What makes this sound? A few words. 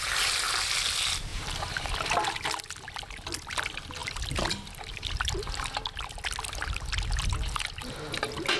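pouring water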